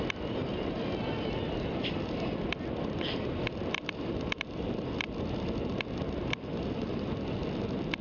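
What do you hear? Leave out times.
Wind rushing over the microphone of a camera mounted on a road bike's handlebars while riding at speed.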